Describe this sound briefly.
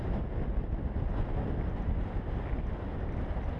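Wind buffeting the bike-mounted camera's microphone during a fast road-bike descent: a loud, steady rushing roar that never lets up.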